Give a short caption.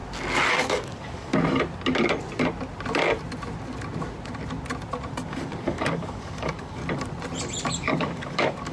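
Ratcheting hand screwdriver clicking as screws are driven into a wooden crate: short runs of clicks.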